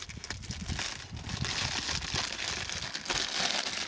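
Wind buffeting the camera's microphone: a rustling, rumbling noise that grows louder about one and a half seconds in.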